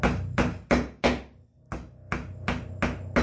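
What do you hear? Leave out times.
Small hammer tapping wooden frame pieces together.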